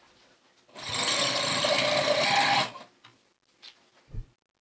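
Juki TL-2010 straight-stitch sewing machine stitching through a quilt in one burst of about two seconds, starting about a second in, played back sped up. A faint click and a short low thump follow near the end.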